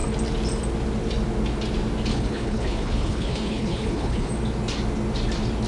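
1937 Air King tube radio switched on but playing no station: a low mains hum with faint, irregular ticks and crackles while its dial is turned. The set has failed, which the owner puts down to a burnt-out 25L6 audio output tube.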